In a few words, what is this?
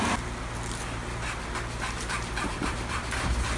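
cat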